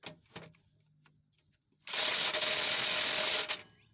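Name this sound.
impact wrench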